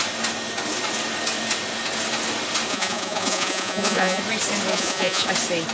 This is Sandra Johnson talking about linking machine-knitted pieces together after they have come out of the Shima machine. The linking machine has loads of tiny hooks, which each take one stitch from the knitting. The pieces are then sewn together through these stitches by the linking machine. Sandra is explaining how the cardigan she is working on will be joined together, and I am asking her about the whole process. In the background, the shima machine churns on. This is where Sandra works as a linker; she also has a croft in Yell and her own flock of Shetland sheep. I loved meeting Sandra, who has a hand in every part of the wool industry here on Shetland, from growing the wool at the start, to seaming up knitted garments at the end. Recorded with Audio Technica BP4029 and FOSTEX FR-2LE.
Shetland, Shetland Islands, UK